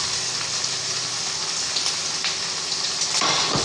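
Turkey bacon sizzling in a frying pan, a steady hiss with a few light clicks. A sharp knock near the end is the loudest sound.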